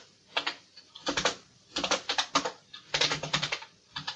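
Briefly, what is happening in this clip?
Typing on a computer keyboard: keystrokes clicking in quick runs separated by short pauses.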